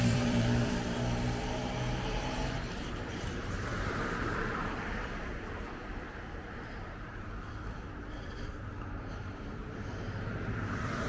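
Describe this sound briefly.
Street traffic: motor vehicles driving past over a steady rumble.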